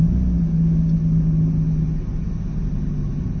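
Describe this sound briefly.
A car's engine and road rumble heard from inside the cabin while the car creeps along in slow traffic.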